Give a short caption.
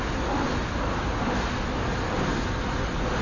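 Steady running noise of an electric train at speed, heard inside the front car: wheels rumbling on the rails with a constant low rush.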